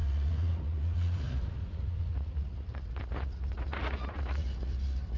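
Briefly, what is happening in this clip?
1965 Chevrolet El Camino's engine idling and pulling forward at low speed, a steady low rumble.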